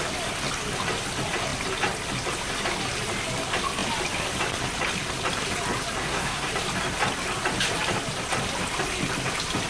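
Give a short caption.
Steady rush of running water, with scattered small clicks and faint voices now and then.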